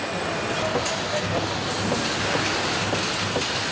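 Steady machinery noise of a car assembly line: a continuous low hum and hiss with faint scattered clicks and clatter.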